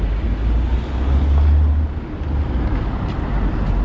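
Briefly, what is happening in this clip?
Busy city street traffic.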